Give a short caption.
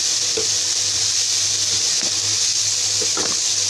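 Shredded cabbage and onion sizzling in oil in a steel pan while being sautéed, with a spoon stirring and scraping against the pan now and then.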